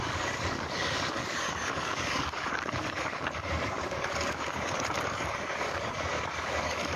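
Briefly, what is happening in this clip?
Motor scooter riding along a street: steady wind rush on the microphone over the scooter's engine and road noise.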